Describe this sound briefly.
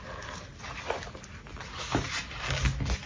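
Paper and stationery being handled for a journal.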